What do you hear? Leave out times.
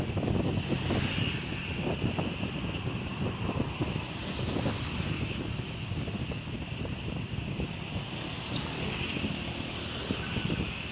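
Wind buffeting hard on the microphone of a motorcycle riding at speed, with the motorcycle's engine and tyre noise running steadily underneath.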